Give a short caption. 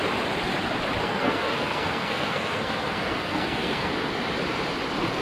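Steady rushing of a monsoon stream flowing fast over rocks.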